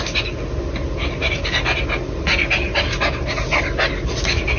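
Golden retriever puppy panting faintly in short, quick, uneven breaths over a low steady hum.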